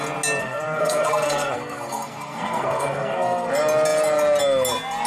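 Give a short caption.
A flock of mountain sheep bleating, many voices overlapping.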